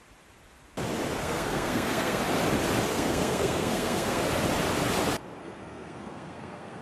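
Small Baltic Sea waves washing onto a sandy, stony shore: a steady rushing surf that starts abruptly about half a second in and stops abruptly about four seconds later, leaving a faint outdoor hiss.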